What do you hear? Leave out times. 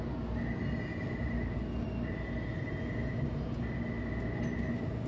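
Taipei Metro C321 train (GTO-VVVF) running and stopping at a station.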